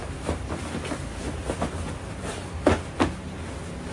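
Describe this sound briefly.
Plastic packaging crinkling and pillow fabric rustling as a new pillow is pulled from its wrapping and handled.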